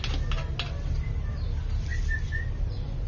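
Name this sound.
bolts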